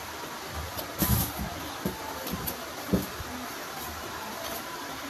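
Hands handling and gathering crepe fabric on a table, rustling, with a few soft thumps in the first half.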